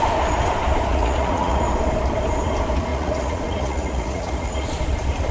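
MTR West Rail Line electric train running through the underground station: a steady rumble and hum of wheels and motors that slowly fades.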